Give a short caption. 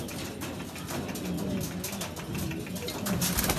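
Domestic pigeons cooing, low gliding coos repeated.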